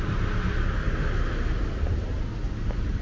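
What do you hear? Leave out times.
Traffic noise: a vehicle passing.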